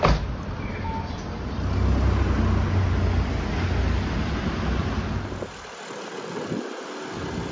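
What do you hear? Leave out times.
Street traffic.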